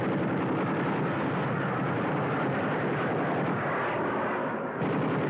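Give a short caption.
Military aircraft engines running loud and continuous, their pitch bending up and down several times as planes pass.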